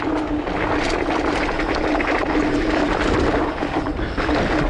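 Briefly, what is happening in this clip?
Polygon Siskiu T8 mountain bike running fast downhill on dirt and rock: a steady roar of knobby tyres on the trail with a constant hum, broken by frequent rattles and knocks from the bike over rough ground.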